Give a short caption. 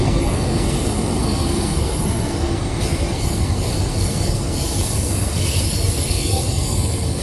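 DF11G diesel locomotive and its train approaching.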